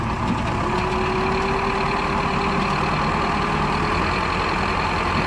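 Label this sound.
tractor engine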